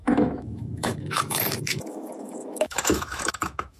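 Workshop handling noise: a quick series of knocks and clinks of metal tools and parts, with a stretch of scraping about two seconds in.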